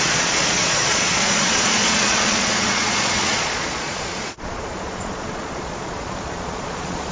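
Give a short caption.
Outdoor ambience: a steady hiss with a few faint, high bird chirps.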